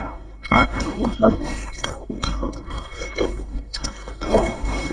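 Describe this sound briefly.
Close-up eating sounds: chewing, lip smacks and fingers working rice and curry on steel plates.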